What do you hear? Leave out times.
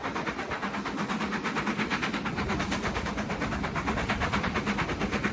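BR Standard Class 4MT 2-6-4T steam tank locomotive 80136 working hard, its rapid exhaust beats heard from a carriage window together with the clatter of the coaches' wheels on the rails.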